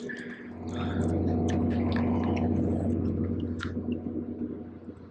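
A low motor drone, an unseen engine, that swells from about half a second in and fades away near the end. Scattered light clicks and rustles of the camera being handled.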